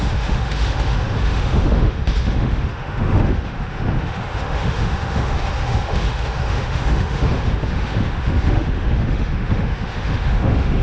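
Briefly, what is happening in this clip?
Wind rushing over the microphone of a racing bicycle's onboard camera at speed: a loud, steady rush with a faint steady hum under it.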